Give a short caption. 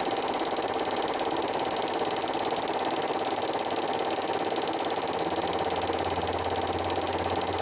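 Cine film projector running steadily: a continuous mechanical clatter with a constant whine.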